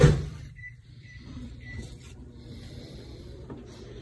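A single sharp knock from the wooden A-frame guitar stand being handled, about a quarter second in, then low room noise with faint handling sounds.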